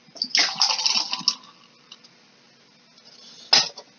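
Carbonated cider poured from a can into a glass for about a second, then a single sharp knock near the end.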